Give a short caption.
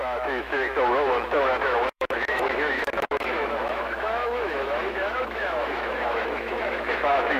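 Voices of other stations coming over a CB radio receiver, over a steady low hum.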